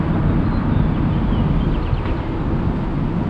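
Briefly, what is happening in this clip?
Steady road and wind noise of a car driving on a paved highway: a low rumble.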